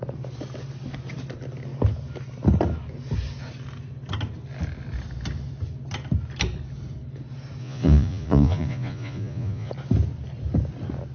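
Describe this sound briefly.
Irregular knocks and thumps from a large tundra tire and wheel being handled and lined up on a landing-gear axle beside its brake caliper.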